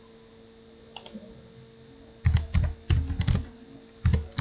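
Computer keyboard being typed: a quick run of keystrokes begins about halfway in, after a nearly quiet first half with a single faint click. A faint steady hum sits underneath.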